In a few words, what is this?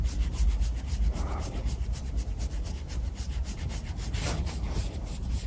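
fur scratching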